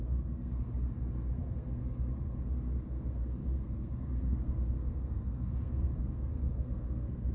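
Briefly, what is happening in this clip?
Scania P410 truck's straight-six diesel engine running steadily at cruising speed, heard from inside the cab, with a constant low rumble from the truck rolling over the snowy road.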